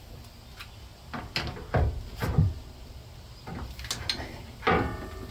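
Metal clunks and knocks from an air impact wrench and socket being handled and set onto a steering bolt, the wrench itself not running. Near the end comes one sharp metallic clank with a short ring, the loudest sound.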